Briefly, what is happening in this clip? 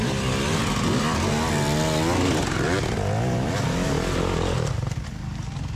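Dirt bike engines racing past, revving up and down, rising and falling in pitch several times.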